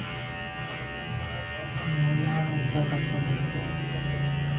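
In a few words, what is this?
hair clipper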